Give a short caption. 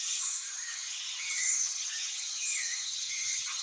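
Jungle ambience.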